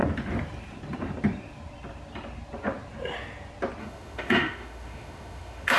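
Polypropylene rear diffuser lip knocking and clacking against the underside of the car's rear bumper as it is pushed up and clipped into place: a handful of irregular sharp plastic clacks, the loudest near the end.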